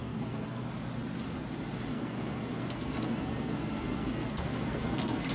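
Sharp metal clicks from a coin-operated bouncy-ball vending machine's coin mechanism and turning crank, a few about halfway through and a quick cluster near the end, over a steady background hum.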